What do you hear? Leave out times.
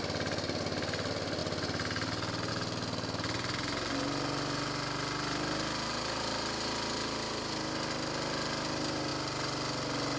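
The small petrol engine of a 1976 Rover Prince 19 rotary lawn mower runs steadily after a cold start from long storage.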